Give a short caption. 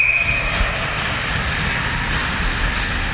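Ice hockey rink noise: skates scraping and the rumble of the arena.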